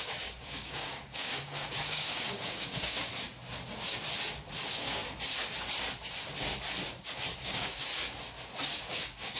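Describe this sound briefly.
Leather-soled shoes sliding and scuffing on a hardwood floor in quick shuffling steps.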